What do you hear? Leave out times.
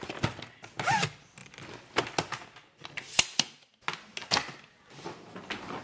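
Luggage being handled: a string of knocks, clicks and thunks from a hard-shell suitcase.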